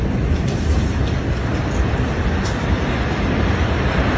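Steady low rumbling noise with a few faint crackles and no single bang.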